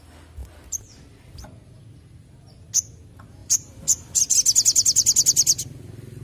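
Sunbird calling: a few sharp, high single chips spaced a second or so apart, then a loud, fast trill of about ten notes a second lasting a second and a half.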